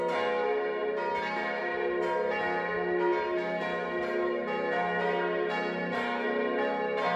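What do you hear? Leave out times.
Church bells ringing together in a full, continuous peal, the strikes overlapping without a break; the tower's bells are tuned to C, B-flat, A-flat and F.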